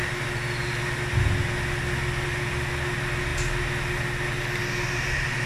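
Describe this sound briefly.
3D printer's cooling fan running steadily, with a constant hum.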